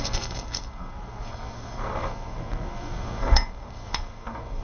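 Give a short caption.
Light clicks and scrapes of a utensil against a bowl while peanut butter balls are coated in melted chocolate.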